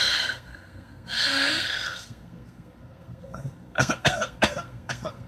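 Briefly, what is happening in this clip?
A man coughing hard.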